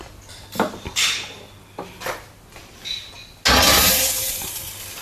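A baking dish being handled and put into a wall oven: a few light knocks and clinks of the dish, then about three and a half seconds in a sudden louder rushing noise that fades over a second and a half, ending with a knock as the dish goes onto the oven rack.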